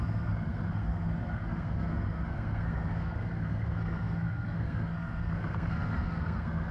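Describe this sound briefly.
Steady low hum of an idling motor vehicle engine amid road traffic.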